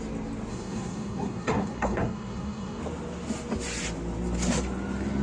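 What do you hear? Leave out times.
Scattered knocks and thuds as a large slab of raw buffalo meat is lifted and handled on a butcher's table.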